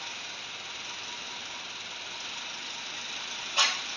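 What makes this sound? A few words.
truck engine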